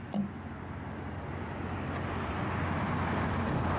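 A single sharp click as the pivoting VW emblem handle releases the rear hatch latch of a 2012 Volkswagen Beetle, followed by a steady rushing outdoor noise, like distant traffic, that slowly grows louder.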